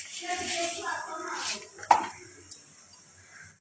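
A faint voice in the background, then a single sharp knock about two seconds in. After that it is nearly quiet until the sound cuts off suddenly just before the end.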